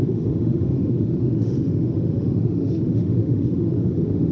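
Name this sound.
airplane cabin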